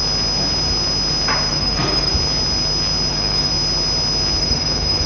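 Steady electrical mains hum and a high-pitched whine from the recording system, with a brief faint sound about one and a half seconds in and a light knock just after two seconds.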